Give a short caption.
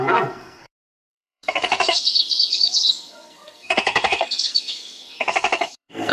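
Short, rapidly pulsed animal calls and a high warbling call, separated by gaps.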